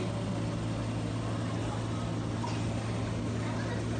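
Steady low hum of running aquarium pumps and filtration equipment, even and unchanging.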